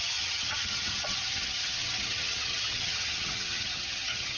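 Mixed vegetables for thoran (grated carrot, cabbage and beans with crushed coconut) sizzle as they are tipped into hot coconut oil in a pan. The frying hiss starts sharply as they land and eases slowly, with a few light taps.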